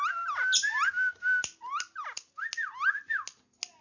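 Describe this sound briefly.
A person whistling quick rising-and-falling notes through pursed lips, mixed with many sharp clicks, to a hand-held young bird.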